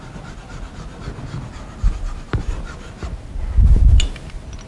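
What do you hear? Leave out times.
Chalk drawing on a blackboard: faint scraping strokes.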